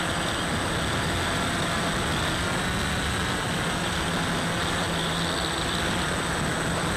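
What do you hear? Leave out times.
Flying3D X8 quadcopter's brushless motors and propellers in flight, picked up by the camera it carries: a loud, steady buzz whose pitch wavers a little now and then as the throttle changes, with a thin high whine above it.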